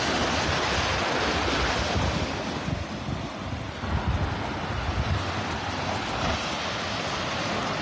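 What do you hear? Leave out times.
Small Gulf waves breaking and washing up on a sandy beach.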